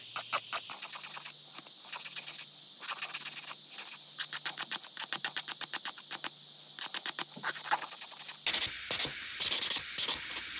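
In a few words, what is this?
nail file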